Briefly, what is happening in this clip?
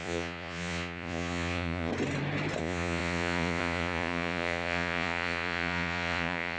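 Diesel tractor engines, a Mahindra 475 DI XP Plus and a John Deere 5045, running steadily up close.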